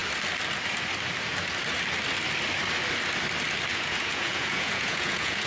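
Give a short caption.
HO-scale model freight train of covered hopper cars rolling past: a steady hiss of small metal wheels on the rails, threaded with fine rapid clicking.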